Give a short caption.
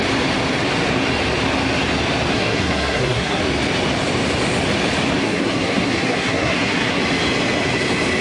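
Freight train of autorack cars rolling past close by at steady speed: a continuous loud rumble and rattle of steel wheels on rail, with clickety-clack over the rail joints.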